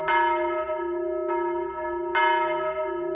Sépeaux, France - Angelus
7PM church bells calls